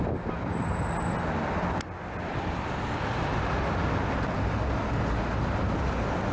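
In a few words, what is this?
street traffic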